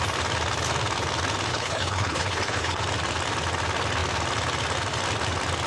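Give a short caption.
Drag-race car engines.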